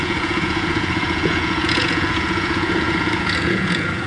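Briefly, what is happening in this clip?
Supermoto motorcycle engine running steadily at low revs while the bike rolls at walking pace.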